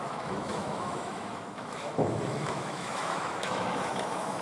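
Ice hockey play on the rink: skates scraping the ice and sticks clicking, under a steady wash of arena noise. A single loud bang against the rink boards comes about two seconds in.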